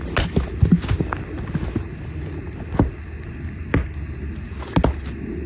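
Hatchet splitting firewood on a wooden chopping block: several sharp knocks of the blade biting into the wood, a few seconds apart, the last a quick double strike.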